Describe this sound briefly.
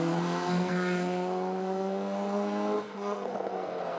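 Rally car passing at full throttle.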